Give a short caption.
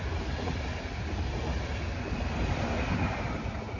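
A Euronight passenger train, sleeper coaches and an electric locomotive, passing through the station without stopping.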